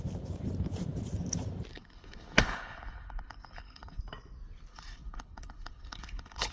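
An axe splitting firewood on a chopping block: one sharp, loud chop a little after one and a half seconds in, then lighter knocks and the clatter of split pieces, and a second chop near the end. Before that comes a couple of seconds of low rumbling handling noise around a kindling fire.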